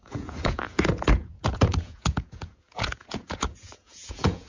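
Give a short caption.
Handling noise: a string of irregular knocks and thunks with some rustling, from things being moved about close to the microphone.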